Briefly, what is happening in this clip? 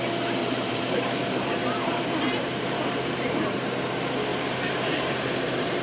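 Steady hum and road noise of a moving open-air tour tram.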